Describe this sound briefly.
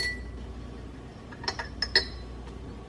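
Kitchen handling sounds: a spoon stirring and clinking against a glass mug, one clink ringing briefly, among separate clatters of glassware and utensils on the counter.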